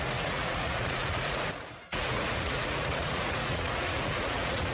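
Truck-mounted multiple rocket launchers firing a salvo: a dense, continuous, very loud rushing roar of rockets leaving the launch tubes in quick succession, dropping away briefly about two seconds in before resuming.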